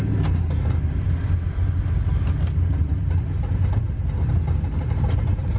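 A supercharged GM full-size pickup coasting down with its engine running at low revs just after its driveshaft has broken: a steady low drone with a constant clatter of rapid knocks and rattles from underneath. The sound drops away right at the end as the truck slows nearly to a stop.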